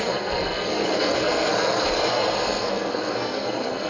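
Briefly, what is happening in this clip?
1/10-scale RC rock crawler on an Axial SCX10 III chassis with a 540-size brushed motor, driving slowly over rock and loose gravel.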